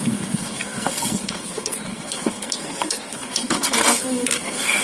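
Plates and cutlery clinking and tapping on a table during a meal, in scattered light clicks.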